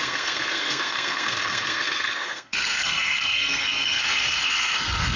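A cordless drill bores into square steel tubing with a steady grinding whir. Partway through it cuts abruptly to an abrasive cut-off wheel slicing through square steel tubing, a louder steady screech, and a low rumble joins near the end.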